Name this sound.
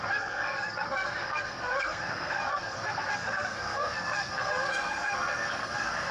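Canada goose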